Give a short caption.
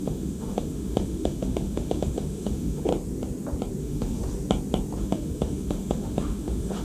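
Stylus tip tapping and clicking on a tablet's glass screen during handwriting.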